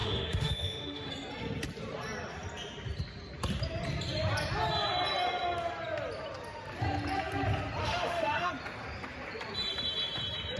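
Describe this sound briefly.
Volleyball play in a large gymnasium: players' voices and calls echoing in the hall, sneakers squeaking on the hardwood court several times, and the sharp thuds of the ball being struck and hitting the floor.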